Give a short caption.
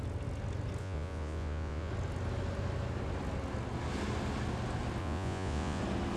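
SA-8 Gecko (9K33 Osa) six-wheeled air-defence vehicle's diesel engine running as it drives.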